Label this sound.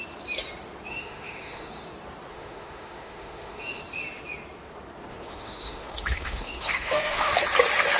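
pouring water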